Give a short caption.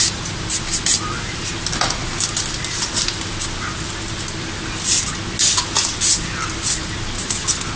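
Origami paper crinkling and rustling in the hands as a green sheet is rolled and twisted into a rose stem: faint, irregular crackles.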